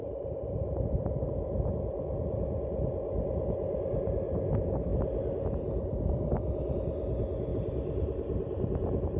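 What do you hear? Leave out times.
Radio-controlled scale-model dump truck driving over loose dirt and gravel.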